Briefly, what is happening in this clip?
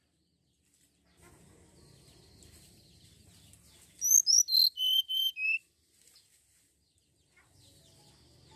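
Hill blue flycatcher singing.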